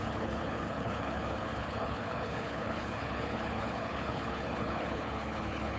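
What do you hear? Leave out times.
Diesel engine of a Caterpillar rear-dump haul truck running. The engine note drops.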